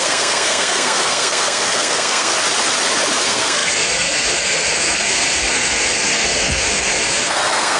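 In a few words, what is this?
waterfall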